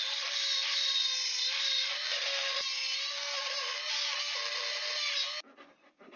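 Small cordless rotary tool running, its bit grinding out the slotted holes of a 4 mm thick metal bracket to enlarge them: a steady whine over a grinding hiss. It stops abruptly about five and a half seconds in, leaving near silence with a few faint ticks.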